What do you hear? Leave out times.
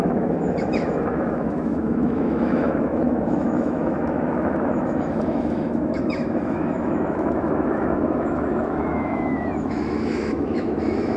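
Sikorsky S-92A twin-turbine helicopter climbing away overhead, its rotor and turbine noise steady and slowly fading as it departs.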